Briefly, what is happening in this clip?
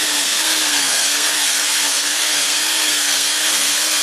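Handheld electric power tool running on the wooden sofa frame with a steady high-pitched whine.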